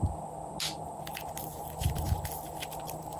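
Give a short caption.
Scattered light clicks and crackles with a few soft low thuds as slime and its clay and foam toppings are handled, over a steady faint background hum.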